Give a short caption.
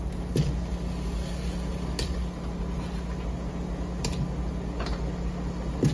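Halved ears of corn on the cob dropped one at a time into a big pot of hot seafood-boil liquid, giving about a dozen short, scattered splashes over a steady low hum.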